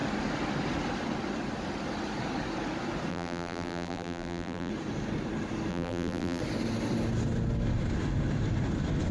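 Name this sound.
car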